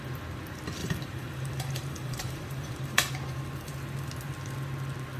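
Spring rolls frying in shallow oil in a pan, a soft steady sizzle, while they are lifted out with metal tongs, with sharp clicks about one and three seconds in, over a steady low hum.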